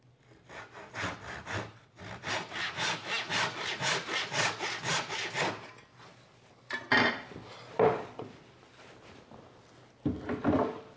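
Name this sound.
hand plane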